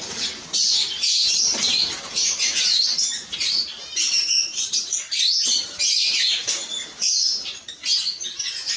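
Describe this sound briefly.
Many lovebirds chattering together.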